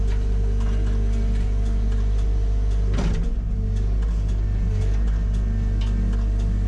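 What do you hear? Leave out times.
Excavator's diesel engine running steadily at working speed, heard from inside the cab, as the arm and bucket work through gorse scrub, with small clicks and knocks.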